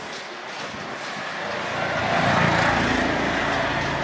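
A motor vehicle passing close by on the street, its noise swelling to a peak about two-thirds of the way through and then easing off.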